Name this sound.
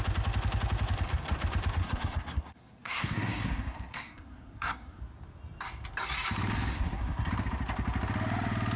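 motorcycle engine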